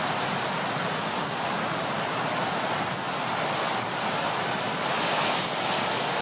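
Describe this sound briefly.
Storm surf breaking on the shore.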